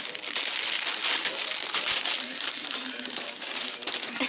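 Thin plastic packaging from a case of water bottles crinkling and rustling as a cat shifts about inside it and a small dog paws at it, a busy crackle full of small snaps.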